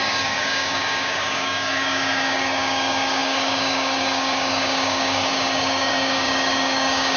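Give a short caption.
Handheld hair dryer blowing steadily while drying long hair, a constant rushing noise with a motor hum.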